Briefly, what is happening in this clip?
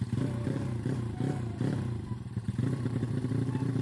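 Small racing motorcycle engine running with the rider sitting on it.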